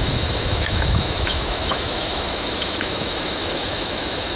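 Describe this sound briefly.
Steady, high-pitched insect chorus droning without a break, over a low rumble, with a few faint clicks.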